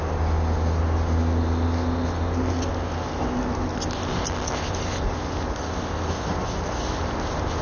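Low, steady drone of a distant engine, loudest over the first few seconds and then fading into general outdoor noise, with a few faint ticks.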